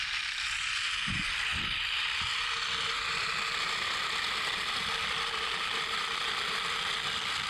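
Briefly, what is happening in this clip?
Zipline trolley pulleys running along the steel cable.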